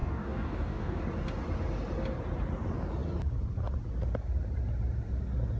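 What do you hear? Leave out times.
Steady low rumble and road noise of a moving vehicle heard from inside.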